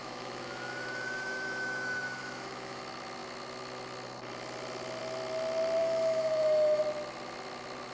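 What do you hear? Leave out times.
Playback of a turbocharged engine recording.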